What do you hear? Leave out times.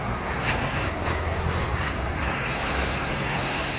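Aerosol spray paint can spraying in four bursts of hiss.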